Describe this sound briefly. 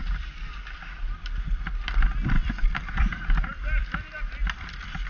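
Ice hockey skates scraping and cutting on outdoor ice in repeated strides, with frequent sharp clacks of sticks and puck, over a steady low rumble on the body-worn camera's microphone. Children's voices shout faintly in the background.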